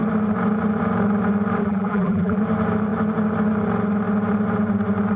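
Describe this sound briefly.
F330 quadcopter's electric motors and propellers running steadily, heard from the camera on the frame, with small shifts in pitch as the motor speeds change.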